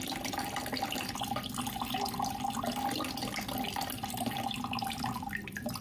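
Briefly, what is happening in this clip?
Water running and trickling steadily, with many small drips.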